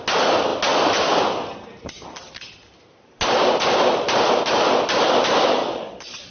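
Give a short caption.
Three strings of rapid pistol shots, each crack ringing on in the echo of an indoor range.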